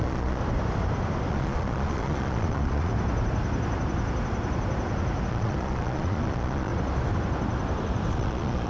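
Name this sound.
ambient noise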